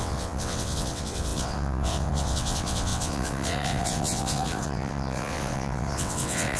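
White paint marker scratching across a sheet of card in rapid short strokes, stroke after stroke with brief pauses.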